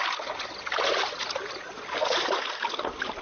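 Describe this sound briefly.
Shallow stream running over rocks, with repeated splashes and sloshing from hands moving through the water while searching for fish.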